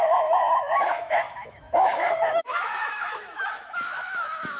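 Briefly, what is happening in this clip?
Several dogs barking and yelping in a frenzy, alarm barking at a stuffed toy tiger.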